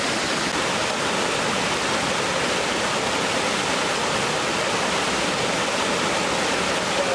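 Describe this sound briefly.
Loud, steady rush of river water pouring over a waterfall.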